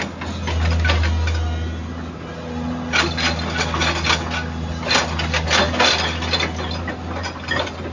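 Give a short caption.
Hydraulic rock breaker on a Hitachi tracked excavator hammering boulders in spells of rapid metallic blows, with the excavator's diesel engine running steadily underneath. The hammering stops and starts again several times as the breaker is lifted and reset on the rock.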